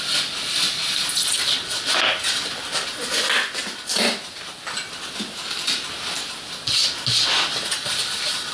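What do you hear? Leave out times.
Polystyrene foam pieces being pressed and rubbed against a foam-board base, squeaking and scraping.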